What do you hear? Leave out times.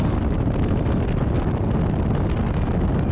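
Supercharged Camaro ZL1 1LE and twin-turbocharged 5th-gen Camaro 1LE V8s running flat out in a roll race, with a heavy rush of wind and road noise. The engine note climbs gradually through the pull.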